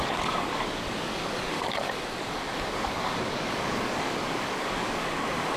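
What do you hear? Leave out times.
Sea waves washing steadily.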